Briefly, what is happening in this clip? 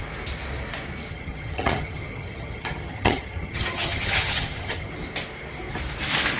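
Foil and paper wrapper of a chocolate bar crinkling and rustling in the hands as it is peeled open and the chocolate is broken off, with irregular crackles and a few louder crinkles.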